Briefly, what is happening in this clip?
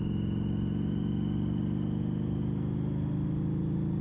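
Harley-Davidson V-Rod Muscle's liquid-cooled Revolution V-twin running hard through Vance & Hines Competition Series slip-on mufflers with the catalytic converters removed, the bike riding at speed. The engine note shifts in pitch several times as the throttle and gears change.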